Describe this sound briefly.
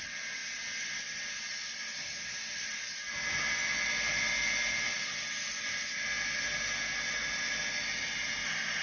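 Belt sander running with a steady hiss and faint whine as a rosewood walking-stick handle is pressed against the sanding belt.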